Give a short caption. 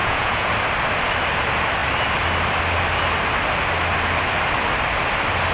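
Outdoor forest ambience: a steady rushing hiss.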